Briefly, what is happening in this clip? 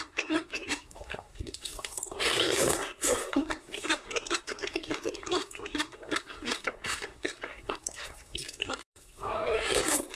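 Close-miked eating sounds of octopus hot pot with chewy jjolmyeon noodles: wet chewing and lip smacking throughout.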